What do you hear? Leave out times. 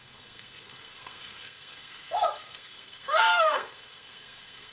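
Whole flour-coated tilapia deep-frying in hot oil, a steady sizzle and crackle.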